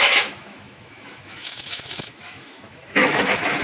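A metal handle clinks sharply against an iron kadai, then comes the crackle of arc welding in two short bursts as the handle is tack-welded to the pan's rim, the second burst louder, near the end.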